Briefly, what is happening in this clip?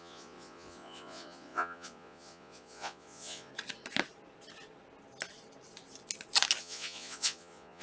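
Trading card packs and cards being handled: scattered short rips, crinkles and clicks of foil wrappers and card stock, loudest in a few clusters.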